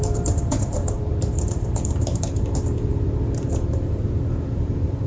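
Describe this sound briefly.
Typing on a computer keyboard.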